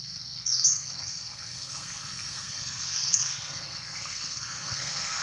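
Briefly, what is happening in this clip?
Steady high-pitched insect drone in the background.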